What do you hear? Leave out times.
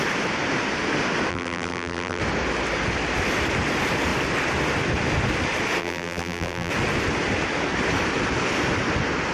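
River rapids: fast water rushing over a shallow rocky stretch, a steady, unbroken rush of white water.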